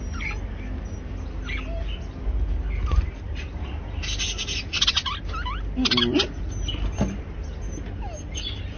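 Budgerigars chirping and chattering in short scattered calls, with louder bursts of harsh squawking about four seconds in, again a second or so later, and near the end.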